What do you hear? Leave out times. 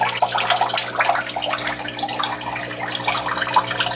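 Steady running water trickling and splashing into a reptile enclosure's pool, over a low steady hum.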